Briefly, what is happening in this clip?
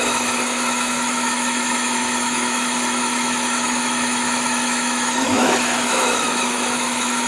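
1997 Toyota Camry four-cylinder engine idling steadily with a whine, heard at the opened air box. The owner's intermittent 'wumpa wumpa' mystery noise is only very subtle here; he suspects it is vacuum-related, with the idle air control valve as the suspect.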